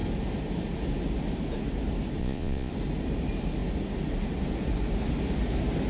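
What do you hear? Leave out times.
Freight train's hopper cars, gondolas and boxcars rolling past.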